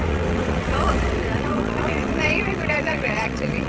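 Street noise: a steady low engine rumble from a nearby road vehicle that drops away about one and a half seconds in, with people's voices over it.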